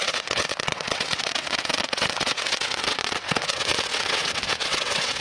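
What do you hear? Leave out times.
Weco Power Tec PRO 300.1 multi-battery firework compact firing, a dense stream of crackling and popping shots.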